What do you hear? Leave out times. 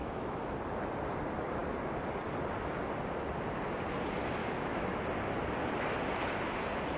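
Ocean surf rolling in on a sandy beach: a steady wash of waves.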